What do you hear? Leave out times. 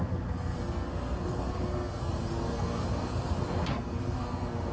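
Hitachi Zaxis 670 excavator's diesel engine running steadily under hydraulic load as the machine digs and swings, its pitch shifting slightly now and then.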